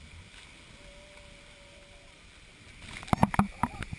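Steady rushing of a tall waterfall pouring into its plunge pool. About two and a half seconds in, a quick run of sharp knocks and taps right at the microphone, the loudest sound here.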